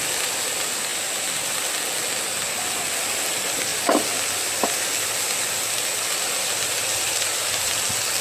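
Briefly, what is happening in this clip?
Beef-and-enoki mushroom rolls sizzling in oil in a cast-iron pan, a steady frying hiss.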